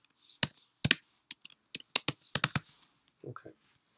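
Typing on a computer keyboard: a run of irregular, sharp key clicks as a short phrase is entered into a spreadsheet cell.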